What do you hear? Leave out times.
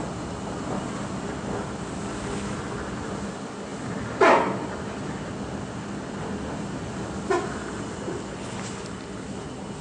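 Steady hum and rumble of a metro station's machinery and a running escalator.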